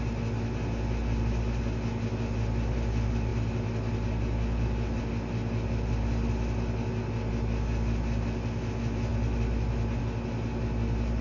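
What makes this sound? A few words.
machine hum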